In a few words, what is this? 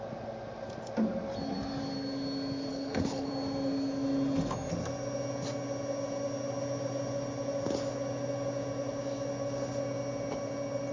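3D printer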